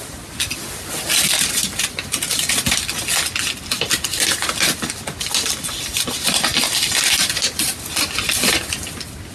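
Candy bar wrapper crinkling and crackling as it is handled and peeled back from a dark chocolate bar, in irregular spells of crackles through most of the stretch.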